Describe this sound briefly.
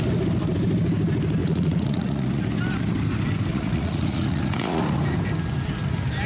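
A procession of motorcycles, mostly Harley-Davidson V-twins, riding past one after another, their engines rumbling steadily and rising and falling in pitch as riders rev and go by. Crowd chatter runs underneath.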